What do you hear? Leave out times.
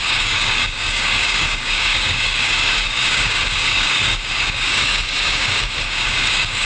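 Offshore powerboat running steadily at speed, its engines droning under a constant rush of wind and water on the bow-mounted microphone.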